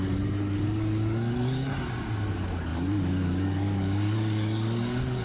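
Turbocharged side-by-side UTV engine under hard acceleration, heard from the driver's seat with the engine right behind it. The revs climb, dip briefly about halfway through, then climb again.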